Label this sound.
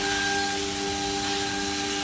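CNC router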